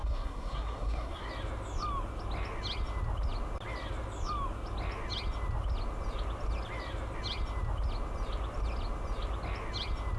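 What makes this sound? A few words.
bird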